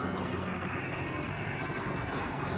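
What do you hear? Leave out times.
Mahindra Arjun Novo 605 DI tractor's diesel engine running while it powers the hydraulic front loader as the grab arm is raised and moved.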